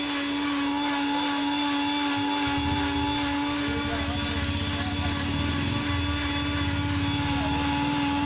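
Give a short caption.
Electric blender with a glass jar, its motor running at a steady high speed as it blends a chocolate shake, one even hum with overtones.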